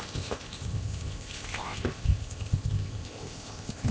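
Soapy water being emptied out of a shop vac's canister, with a few light knocks.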